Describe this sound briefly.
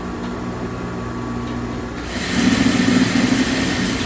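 Industrial sewing machine stitching in two short runs.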